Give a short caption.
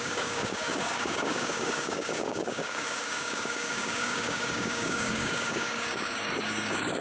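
Jeep Wrangler Rubicon engine running at low speed as the Jeep crawls over rocks and passes close by, with wind buffeting the microphone.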